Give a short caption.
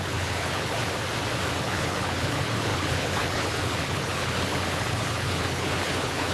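Steady rushing of water and wind around a moving passenger boat, with a low, even engine hum underneath.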